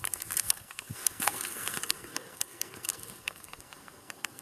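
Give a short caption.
Footsteps on a forest floor: irregular crackles and snaps of leaf litter and twigs underfoot.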